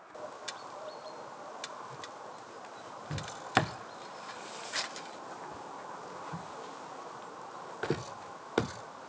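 Scattered knocks and clunks, the loudest about three and a half seconds in, as a person climbs an aluminium stepladder and moves about on the top of the log walls.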